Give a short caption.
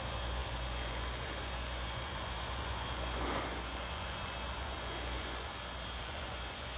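Steady high-pitched chorus of crickets, with a low hum beneath it.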